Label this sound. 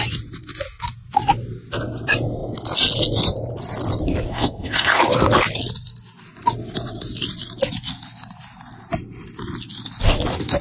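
slime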